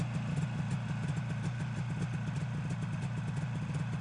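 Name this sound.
snowmobile engine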